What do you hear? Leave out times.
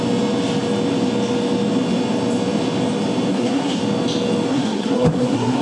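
Bakery kitchen ambience: a steady machine hum with one constant tone under a dense rumble, with scattered knocks and clicks from the work.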